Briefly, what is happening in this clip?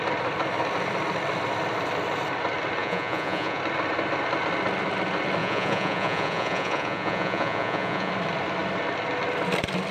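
Wood lathe running with a hand-held turning chisel cutting a spinning wooden blank: a steady motor hum under continuous scraping and cutting noise.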